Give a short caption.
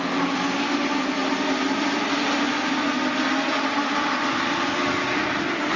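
A pack of Legends race cars running at racing speed, their motorcycle engines giving a loud, steady blend of several overlapping engine notes.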